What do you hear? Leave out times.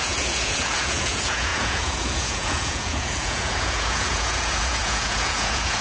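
A few light clicks and rustles.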